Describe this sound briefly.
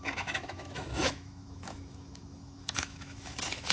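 Folded paper instruction leaflet rustling and crinkling as it is handled and pulled out of a phone case, in two bursts of crackly handling noise, with a single click a little later. A faint steady hum runs underneath.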